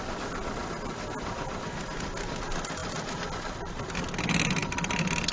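Boat's outboard motor running steadily, with a louder stretch near the end.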